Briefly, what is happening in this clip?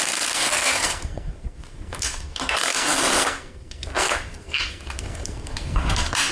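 Handheld power ratchet running in short bursts as it spins out the valve cover bolts one by one.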